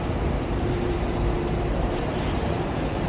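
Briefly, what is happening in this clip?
City street traffic dominated by buses running past at the kerb.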